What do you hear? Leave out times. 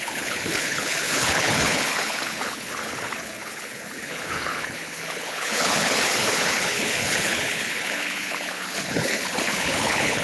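Small sea waves breaking and washing up a shingle beach.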